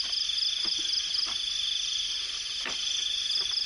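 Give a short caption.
Night insects calling: a steady high-pitched ringing.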